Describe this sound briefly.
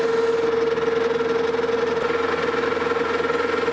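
Metal lathe turning a steel bar: the machine runs steadily with a strong, even whine as the tool takes a 0.100-inch cut down the bar's diameter.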